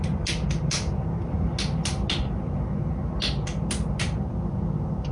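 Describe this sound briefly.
Sharp clicks or taps, about a dozen in small irregular clusters, over a steady low hum.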